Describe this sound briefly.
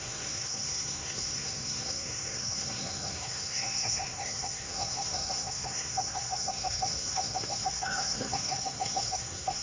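Outdoor nature ambience: a steady high-pitched insect chorus, with scattered short bird chirps and whistles.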